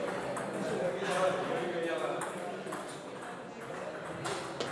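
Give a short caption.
Table tennis balls clicking off bats and tables in rallies, with taps coming from several tables at once, over a steady background of many voices talking.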